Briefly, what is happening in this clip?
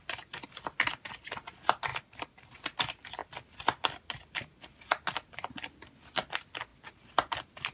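An oracle card deck being shuffled by hand before a card is drawn.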